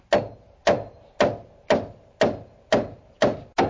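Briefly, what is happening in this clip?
Heavy blows of a hand tool on a timber log.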